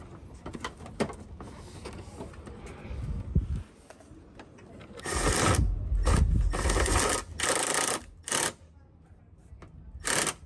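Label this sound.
ratchet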